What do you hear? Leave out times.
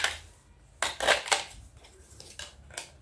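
Plastic clicks, snaps and rattles of hands working an RC truck's pistol-grip transmitter to get its battery cover off, in several short bursts.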